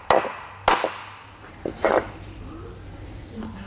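Hammer striking a wooden block to drive a grease seal into the hub of a trailer disc-brake rotor: three sharp knocks within the first two seconds, the block spreading the blows so the seal goes in straight and seats flush.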